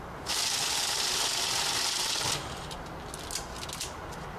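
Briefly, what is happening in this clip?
Safescan banknote counter running two counts of a stack of bills, each a rapid whir of notes riffling through the feeder.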